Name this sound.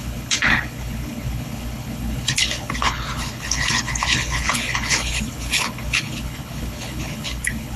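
liquid sloshing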